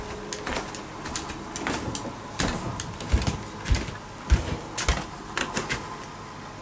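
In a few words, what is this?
clicks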